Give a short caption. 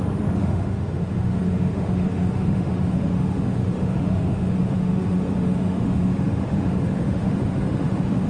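Steady drone of a de Havilland Canada DHC-3 Otter float plane's engine and propeller in cruise flight, heard from inside the cabin as a low, even hum under a rushing hiss.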